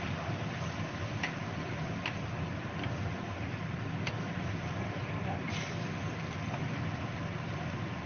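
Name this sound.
wok cooking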